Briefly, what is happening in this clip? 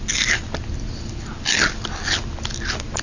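Spicy crunchy chips being bitten and chewed.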